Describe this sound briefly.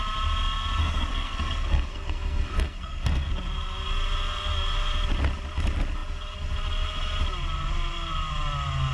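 Rotax Junior Max 125cc single-cylinder two-stroke kart engine at racing speed, heard from onboard. Its pitch climbs along the straights and falls under braking for corners several times.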